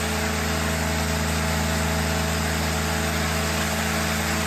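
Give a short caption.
1949 Farmall M tractor's four-cylinder gasoline engine running just after starting, holding a steady idle, its speed rising and easing slightly a few times.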